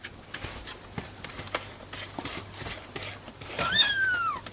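Young kittens scratching and scuffling in a plastic litter tray of loose litter: irregular small scrapes and clicks. About four seconds in, one kitten gives a single high mew that falls in pitch.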